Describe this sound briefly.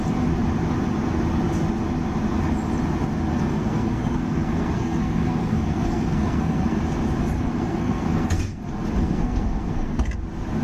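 Steady hum and rumble of an Iyotetsu 700-series electric train standing at a station, heard from inside the driver's cab.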